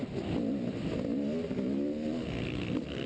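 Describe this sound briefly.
1989 Honda CR500's two-stroke single-cylinder engine, heard from on board the bike, revving hard and dropping back again and again as the rider accelerates and eases off over the motocross track.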